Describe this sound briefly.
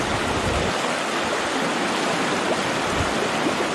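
Cannon River flowing over a shallow, rocky riffle: a steady, even rush of moving water.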